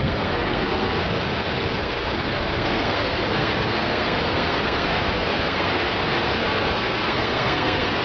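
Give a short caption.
Stormy ocean surf breaking and washing onto the shore in a continuous wash of noise.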